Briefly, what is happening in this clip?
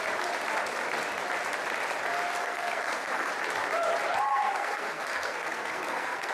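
Live audience applauding, with voices calling out over the clapping.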